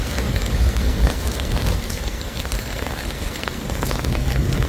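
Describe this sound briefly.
Steady rain, with many small drop ticks scattered over an even hiss and a low rumble underneath.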